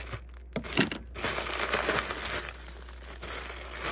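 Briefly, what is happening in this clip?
Cellophane treat bag crinkling as it is handled and opened, with scattered sharp clicks.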